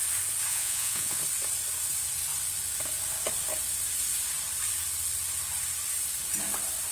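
Squid, chicken and vegetables sizzling steadily in an aluminium wok with a little hot water in the pan, with a few faint ticks.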